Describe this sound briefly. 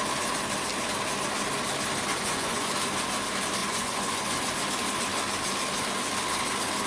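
Plastic rope-twisting machine running steadily: the whirr of belt-driven pulleys and spinning winding spools, with a steady high whine over a low hum.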